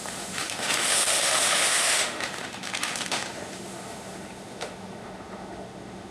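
Dry ziti pasta poured from a bag into a steel pasta pot of water: a dense rattling rush lasting about a second and a half. After it come lighter clicks and scrapes as the pasta is stirred.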